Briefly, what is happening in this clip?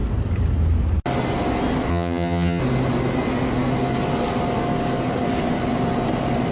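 Steady hum of shop appliances around a coffee-dispenser counter.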